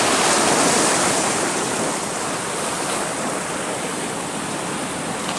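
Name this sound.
ocean waves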